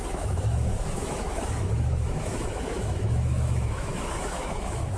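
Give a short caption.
Flash-flood debris flow of muddy water and rocks rushing past, a steady loud rushing noise heard from inside a truck.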